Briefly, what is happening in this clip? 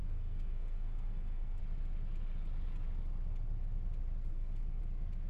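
Heard inside the cab of a 1984 Daihatsu Hijet 1000 on the move: its three-cylinder engine drones steadily under a haze of road noise.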